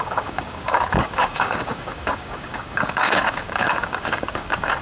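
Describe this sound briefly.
Hands handling a halogen headlight bulb and clear plastic headlight parts: irregular plastic clicks, scrapes and rustling in short bursts with quiet pauses between them.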